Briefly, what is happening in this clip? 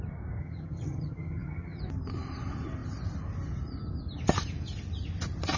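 Small birds chirping over a steady low rumble.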